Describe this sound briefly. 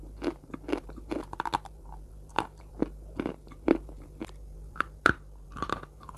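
Close crunching and chewing of Bogorodsky chalk coated in a clay paste.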